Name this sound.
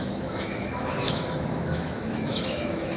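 bird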